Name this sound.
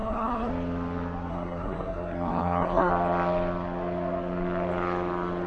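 airplane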